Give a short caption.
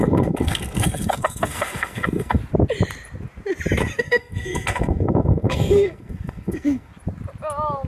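Kick scooter clattering sharply against asphalt several times as the rider spins and attempts a tail whip, over a steady low rumble, with bursts of voices and laughter.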